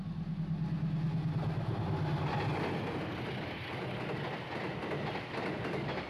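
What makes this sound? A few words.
train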